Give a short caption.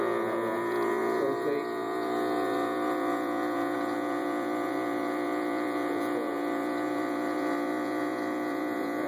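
Steady electric hum of the vacuum pump that supplies the robot's suction cups, made of several fixed tones that run without a break.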